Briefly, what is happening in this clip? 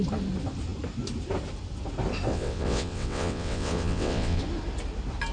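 Metal spoons clinking and scraping against stainless steel bowls and plates at a meal: a scatter of light clinks, a few of them ringing briefly.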